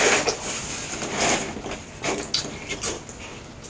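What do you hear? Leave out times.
Crunchy corn snacks (Hot Fries and Flamin' Hot Cheetos) being chewed and rummaged in a pile.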